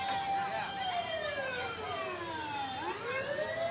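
A siren sounding on a busy street: a held wailing tone that slides down in pitch over about two seconds, then climbs back up to its steady note near the end, over street noise and chatter.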